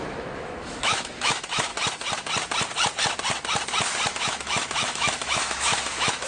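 Airsoft rifle firing a rapid string of sharp single shots, about four to five a second, starting about a second in and lasting some five seconds.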